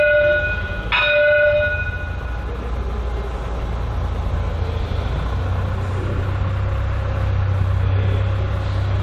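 Bombardier Flexity E-class tram's gong sounding twice, a second and a bit apart, each ding ringing out for about a second. A low steady hum from the tram comes in about halfway through as it rolls slowly forward.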